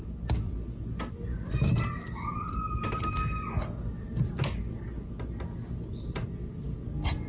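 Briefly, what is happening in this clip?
Handling noise from an adhesive plastic chassis protector sheet being picked at with a small pointed tool: scattered light clicks and taps over a low steady background.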